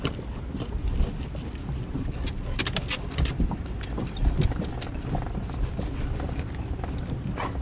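Wind buffeting the microphone as a low rumble, with scattered light clicks and taps, a small cluster of them about halfway through.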